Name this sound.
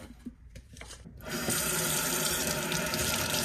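water tap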